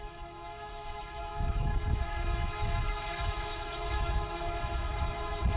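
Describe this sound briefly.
Diesel freight locomotive's air horn sounding one long steady chord over a low rumble, getting louder as the train led by SD70MAC locomotives approaches.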